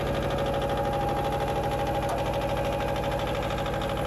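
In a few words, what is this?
tractor engine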